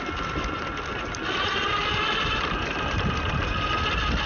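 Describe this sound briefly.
Electric drive motor of a wheelchair trike whining steadily as it rides along.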